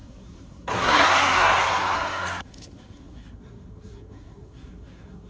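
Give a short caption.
A sharp click.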